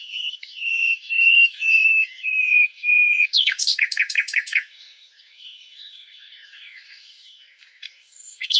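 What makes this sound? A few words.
nightingale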